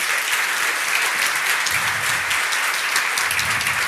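Audience applauding: many people clapping at once, a dense, steady patter that holds its level throughout.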